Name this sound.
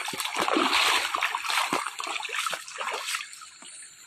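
footsteps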